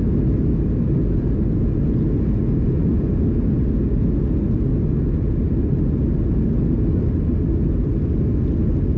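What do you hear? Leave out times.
Boeing 737 MAX 8 jet engines and airflow heard from inside the passenger cabin.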